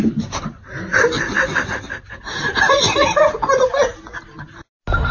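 A person laughing in short bursts, in two bouts, the second longer, after a brief low sound right at the start.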